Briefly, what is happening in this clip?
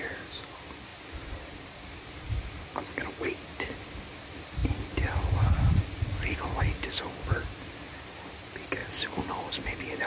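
A man whispering close to the microphone.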